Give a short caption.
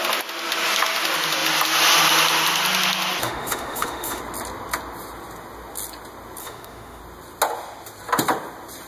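Socket ratchet clicking in quick runs, with metal tools knocking against the engine, as a spark plug is run down into the cylinder head.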